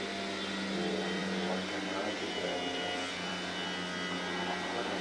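Steady low electrical hum, like mains hum in the room's recording, with faint murmured voices in places.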